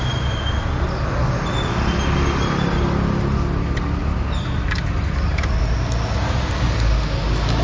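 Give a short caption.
Busy town-street traffic: motor vehicles running and passing in a steady rumble.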